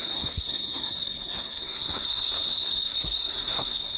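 Steady, high-pitched chorus of crickets, with faint footsteps and brushing of people walking through grass along a trail.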